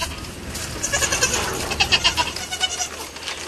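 Young goat kid bleating faintly, a quavering call.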